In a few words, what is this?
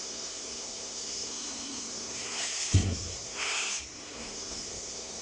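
vacuum cleaner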